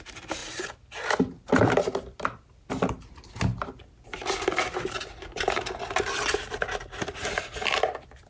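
Card stock and cardboard rubbing and scraping as a stack of tarot cards is slid out of a tight-fitting cardboard box, in irregular rustles with a longer drawn-out scrape, and a soft bump near the end.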